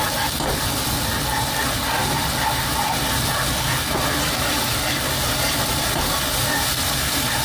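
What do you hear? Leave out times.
Wooden spatula stirring a soy-sauce seasoning sauce in a nonstick wok as it heats, scraping and tapping against the pan.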